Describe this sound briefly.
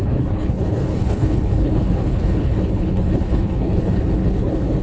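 Car cabin noise at highway speed: a steady low rumble of engine and tyres on the road.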